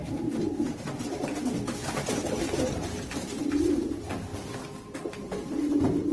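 Racing pigeons cooing in wooden basket crates, a low warbling murmur that swells and fades. Scattered knocks and clatter come from the wooden baskets being handled and carried.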